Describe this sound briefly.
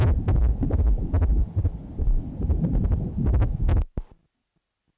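Pulsed-wave Doppler ultrasound audio of a fetal heartbeat: fast, rhythmic whooshing pulses of blood flow.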